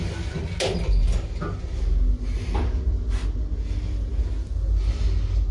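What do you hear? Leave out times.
1960s Del Bo P.Stam traction elevator.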